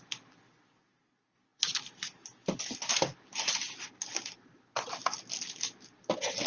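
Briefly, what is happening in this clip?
Clear plastic packaging sleeve crinkling and rustling as it is handled.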